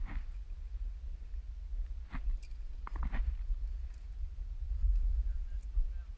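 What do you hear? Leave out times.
Helmet-camera audio on a rock climb: a steady low rumble of wind on the microphone, with scattered short clicks and scrapes of climbing gear and hands on the rock, and the climber's breathing.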